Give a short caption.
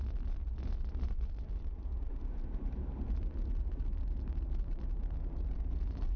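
Isuzu VehiCross V6 running at low speed on a rough dirt track, heard from inside the cabin. A heavy, steady rumble of engine and tyres dominates, with a few short knocks as it goes over bumps.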